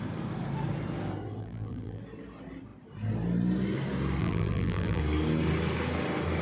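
Diesel train engine running with a low steady note. It drops away briefly about two and a half seconds in, then comes back louder with its pitch rising as it picks up power.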